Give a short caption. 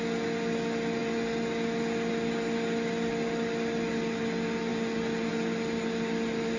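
Roborock S5 robot vacuum running a spot clean on carpet, its suction fan and brushes making a steady whirring hum, believed to be on medium suction.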